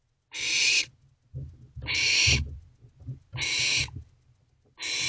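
Barn owlets hissing: four breathy hisses of about half a second each, roughly one every second and a half. Soft low thumps and scuffling come between them around the middle.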